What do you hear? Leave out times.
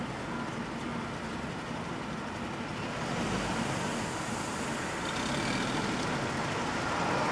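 Street traffic.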